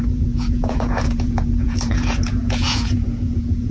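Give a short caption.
Paper sticker book and stickers being handled: a few soft paper rustles and light clicks as pages are turned and a sticker is picked up, over a steady low hum.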